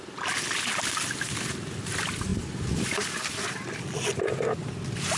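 Muddy water sloshing and splashing in uneven bursts as hands dig through it, with a few sharp clicks.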